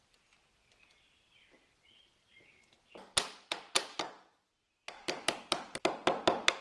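Sharp metallic clicks and clinks of drum brake hardware (self-adjuster, springs and shoe) being handled and fitted together. Faint ticks at first, a cluster of clicks about halfway through, then a fast run of about six clicks a second near the end.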